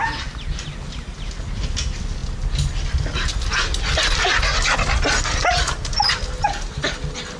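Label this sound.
dog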